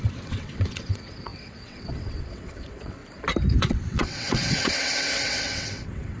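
Axe chopping a wooden stake to a point on a stump: about five sharp wooden chops in a second and a half, overlapped near the end by a rushing hiss for about a second and a half. Before them, a run of soft low thumps.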